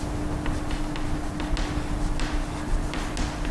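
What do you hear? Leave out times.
Chalk writing on a blackboard: irregular light taps and clicks as the chalk strikes the board, over a faint steady hum.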